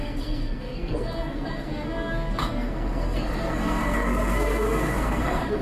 Bangalore, Sidda Ln, Chai
India, Karnataka, Bangalore, Snack, Chai, bouiboui